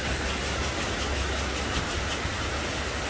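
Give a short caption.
Small waves breaking and washing up a sandy beach in a steady rush of surf, with wind rumbling on the microphone.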